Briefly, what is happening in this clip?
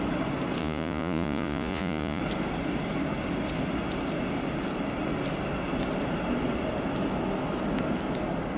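Rain falling steadily, pattering with many small crackling drop ticks over a steady low rumble.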